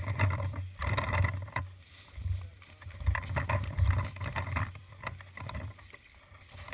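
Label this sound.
footsteps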